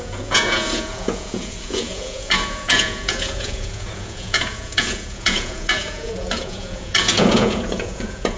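Spatula stirring thick chilli sauce in a metal wok, scraping and knocking against the pan in irregular strokes, with the longest scrape about six and a half seconds in. A low sizzle of the sauce cooking runs underneath.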